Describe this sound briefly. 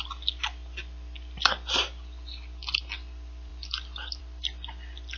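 Close-miked mouth sounds of a person eating instant ramen noodles.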